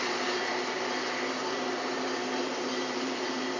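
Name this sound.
diesel locomotive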